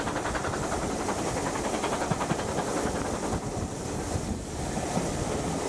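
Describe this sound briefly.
Steam train heard from an open carriage window behind two BR Standard Class 9F 2-10-0 steam locomotives: steady running noise of the wheels on the rails.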